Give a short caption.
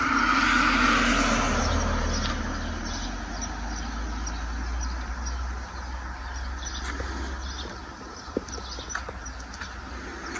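Cars passing on the road one after another.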